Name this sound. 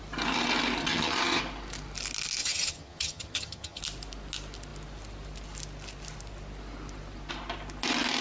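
candy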